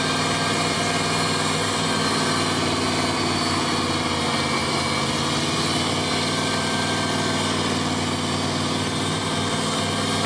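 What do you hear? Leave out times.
GAZ-69's engine running steadily at low revs, stuck in deep swamp mud, with no strong revving.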